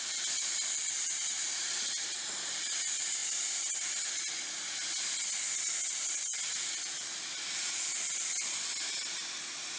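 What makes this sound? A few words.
spray gun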